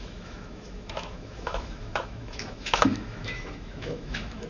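A few faint, irregular clicks and taps over quiet room tone, the sharpest about three seconds in: a computer mouse and keyboard being worked at a lectern.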